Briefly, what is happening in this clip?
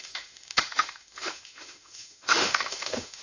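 Dry oil palm fronds and leaf litter crunching and crackling in an irregular run.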